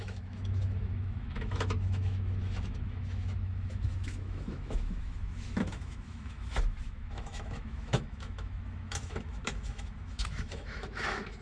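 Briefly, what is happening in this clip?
Sheet-metal fuel pump access cover of a Honda Civic being set back over the pump and screwed down to the floor pan: scattered metallic clicks, taps and scrapes from the cover and its screws.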